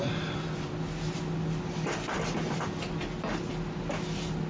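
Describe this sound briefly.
Wooden boards knocked and set down as they are handled.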